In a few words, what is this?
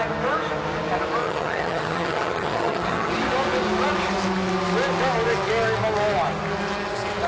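race car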